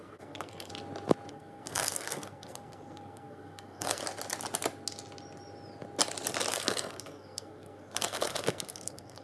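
Plastic packaging crinkling in four short bursts as handfuls of flaked almonds are taken out to scatter over the choux rings. A faint steady tone runs behind it, and there is a single sharp click early on.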